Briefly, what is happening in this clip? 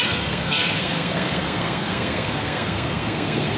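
Busy city road traffic: a steady engine drone under a loud rushing noise.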